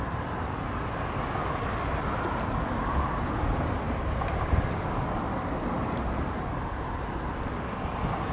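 Steady traffic noise from the bridge overhead, mixed with wind rumbling on the microphone, and a few faint ticks.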